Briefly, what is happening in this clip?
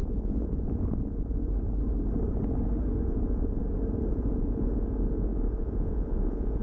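Steady low wind rumble buffeting the microphone of a handlebar-mounted camera on a road bike moving at speed.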